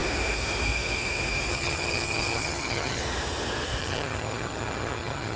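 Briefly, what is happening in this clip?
Long Island Rail Road train running through the station with a steady high-pitched squeal from the wheels on the rails, over a low rumble.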